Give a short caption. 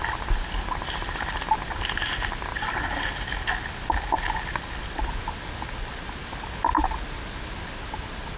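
Underwater creek sound picked up by a submerged camera.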